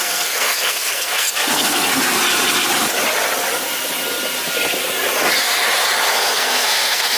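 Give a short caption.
Pressure washer jet hissing steadily as it blasts water onto a truck's tyre, wheel and bumper.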